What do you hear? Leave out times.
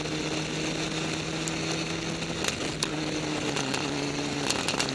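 A car's engine and exhaust, heard low at the rear of the car, accelerating through several gears: the pitch climbs and drops back at each upshift.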